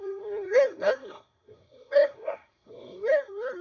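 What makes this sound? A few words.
dog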